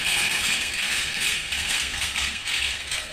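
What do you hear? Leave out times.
A wheeled metal rack cart crammed with upright carbon fibre rod blanks being pushed along, the rods rattling and clattering against each other and the rack.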